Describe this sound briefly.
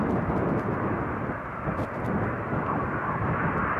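Jet engine noise of a twin-engine Boeing 737 on the runway.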